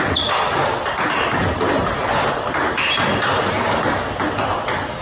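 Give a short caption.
Table tennis drill against a Joola Infinity ball robot.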